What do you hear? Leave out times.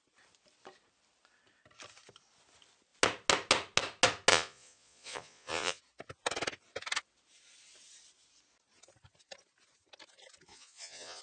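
Quick runs of sharp knocks on a melamine-faced board laid over a freshly glued-up wooden panel.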